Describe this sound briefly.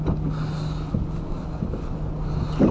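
Electric trolling motor humming steadily.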